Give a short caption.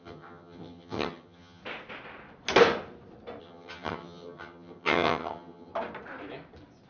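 Table football play: the hard ball and the plastic men on the steel rods clacking and knocking in a quick, irregular series of sharp strikes.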